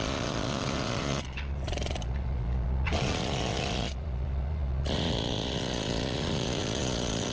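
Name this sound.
angle grinder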